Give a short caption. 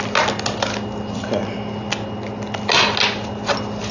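A deck of tarot cards being shuffled by hand: scattered soft clicks and card rustles.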